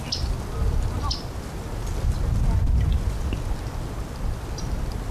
Trail, Ouabache State Park, Bluffton, IN, USA - Birds on Trail 3, Ouabache State Park (sound recording by Izzy Irelan and Grant Reasoner)
Audio recorded by Izzy Irelan and Grant Reasoner. Birds on Trail 3 in Ouabache State Park, Bluffton, IN. Recorded at an Arts in the Parks Soundscape workshop at Ouabache State Park, Bluffton, IN. Sponsored by the Indiana Arts Commission and the Indiana Department of Natural Resources.